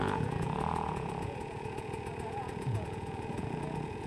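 Dirt bike engines idling, a steady hum with no revving.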